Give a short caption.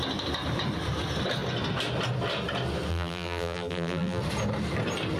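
Hitachi crawler excavator's diesel engine running steadily under load while it digs hard soil, with irregular knocks and scraping from the bucket working the ground.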